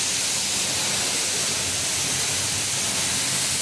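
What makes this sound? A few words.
waterfall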